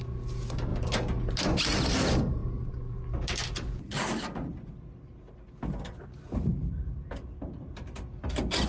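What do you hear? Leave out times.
Hand work on sheet-metal equipment: a run of knocks, clanks and rattles.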